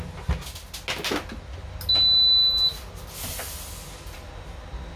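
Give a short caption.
Portable induction cooktop being set up.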